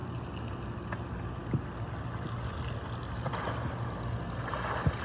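A child sliding along a wet plastic slip'n slide: short rushes of noise about three and a half seconds in and again just before the end, over a steady low outdoor rumble, with a couple of soft knocks.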